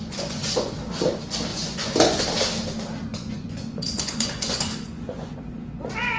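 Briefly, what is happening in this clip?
A dog and a cat scuffling and chasing on a wooden floor.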